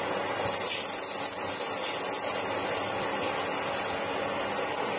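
Butter sizzling in a frying pan as pav bread rolls toast, a steady hiss that eases off after about four seconds, with a couple of faint taps.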